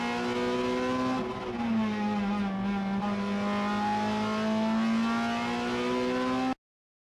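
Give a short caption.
Honda Civic EG6's four-cylinder engine at high revs, heard from inside the cabin on a race track.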